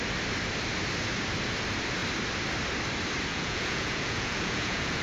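Loud, steady rush of the flood-swollen Whetstone Brook churning through brown rapids in full flood.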